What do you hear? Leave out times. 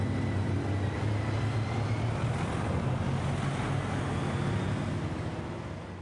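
Narrow-gauge steam locomotive working a train, a steady low rumble of exhaust and running gear.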